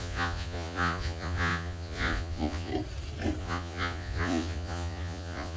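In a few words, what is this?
pig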